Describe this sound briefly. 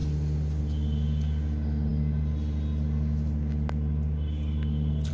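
A steady low hum with several overtones, like a running motor or electrical hum.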